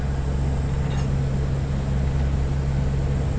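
Convair 580's Allison turboprop engines and propellers running steadily at low power on short final, heard inside the cockpit as a constant low hum.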